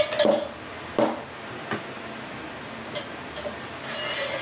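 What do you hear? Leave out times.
Glass and metal coffee-making gear being handled on a counter, a French press among it: scattered clinks, knocks and short scrapes.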